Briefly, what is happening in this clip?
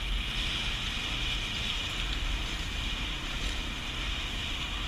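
Kawasaki KFX400 ATV's single-cylinder four-stroke engine running on a dirt trail ride, under a steady loud hiss.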